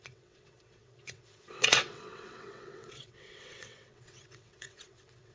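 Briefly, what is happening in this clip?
Small fly-tying scissors snipping off excess ostrich herl and other materials at the hook.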